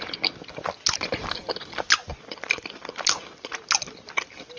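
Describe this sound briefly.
A person chewing dessert close to the microphone.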